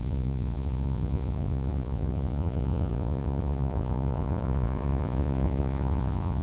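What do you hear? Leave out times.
Insects chirping in a steady, evenly pulsing high trill.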